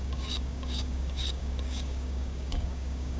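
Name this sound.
spoon scraping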